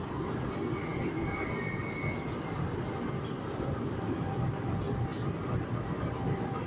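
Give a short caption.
Two General Electric diesel-electric locomotives, a CC203 leading a CC201, running with a steady heavy rumble as they haul a passenger train into the station and come to a stand.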